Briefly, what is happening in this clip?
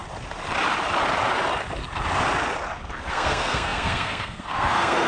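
Skis scraping and carving on hard-packed groomed snow.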